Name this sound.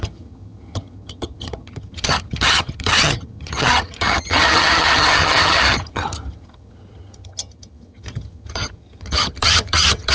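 cordless drill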